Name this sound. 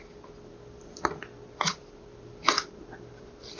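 trading cards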